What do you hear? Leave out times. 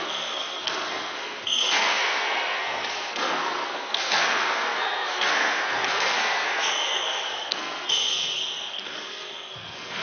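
A squash rally.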